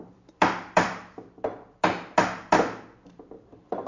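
Hammer driving small nails into wood: sharp wooden knocks about three a second, with a few lighter taps between them.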